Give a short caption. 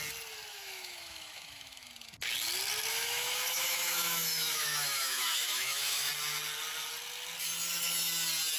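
Ryobi angle grinder cutting through plastic grille supports in several passes.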